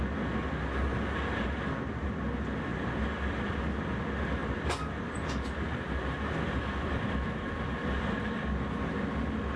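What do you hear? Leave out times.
Electric intercity train running steadily, heard from the driver's cab: continuous rumble and rail noise with a faint steady whine.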